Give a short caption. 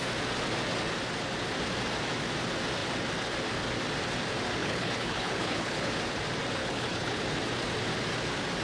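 Bandsaw running steadily, its blade cutting a laminated hardwood board.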